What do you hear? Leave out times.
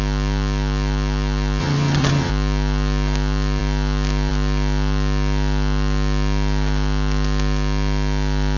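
Steady electrical mains hum, a low buzz that does not change.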